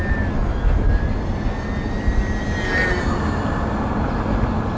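Small electric RC airplane's motor and propeller whining in flight: a thin high tone that wavers in pitch and is loudest about three seconds in. Low wind rumble on the microphone underneath.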